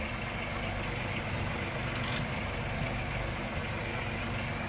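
Outrigger fishing boat's engine running steadily, a constant low drone with a rushing noise over it.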